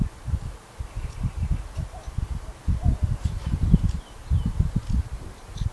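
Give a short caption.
Carving knife shaving small slices off a wooden figure held in the hand, taking off bandsaw marks.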